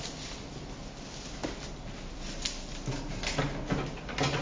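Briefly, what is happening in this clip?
Bubble-wrap packaging and a cardboard box being handled: irregular crinkling and rustling with scattered clicks and knocks.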